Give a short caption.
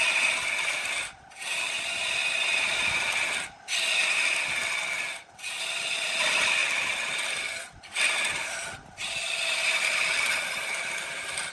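A turning gouge cutting into spinning wood on a lathe.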